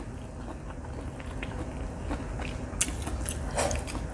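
A person chewing a bite of tender stewed beef: soft, irregular wet mouth sounds with small clicks, the sharpest about three seconds in.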